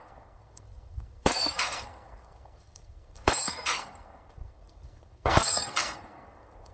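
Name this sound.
gunshots on steel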